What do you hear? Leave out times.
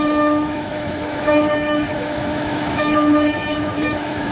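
CNC router spindle whining at a steady pitch as its bit carves a relief pattern into a wooden door panel.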